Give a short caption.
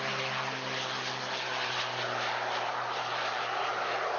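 Propeller aircraft engine drone as a single-engine trainer lands and rolls out along the runway, a steady hum with a broad rush of propeller and air noise.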